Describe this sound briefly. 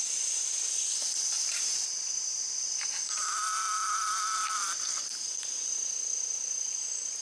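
Steady high-pitched insect buzz throughout.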